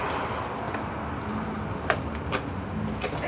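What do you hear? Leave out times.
Scattered knocks and clicks over a steady background.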